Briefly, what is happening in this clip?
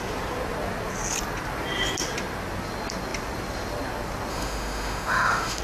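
Hairdressing scissors snipping the ends of long hair: a few sharp, irregularly spaced snips.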